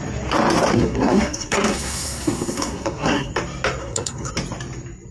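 Plastic toilet cistern parts being handled and fitted together: knocks, rattles and a scrape of hard plastic on plastic, loudest about half a second in, with sharp clicks later.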